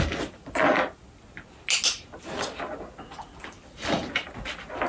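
Dog-training clicker clicked once about two seconds in, a sharp double click (press and release), marking the puppy touching the harness with his nose. Soft rustling of the harness and hands sounds around it.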